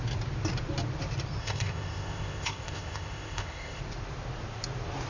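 Steady low rumble of street traffic, with a few light, sharp clinks of utensils on top.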